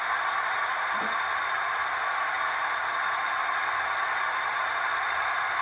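HO scale model diesel locomotive running slowly across a turnout's powered frog, giving a steady, even mechanical sound that does not falter, so the frog is feeding it power.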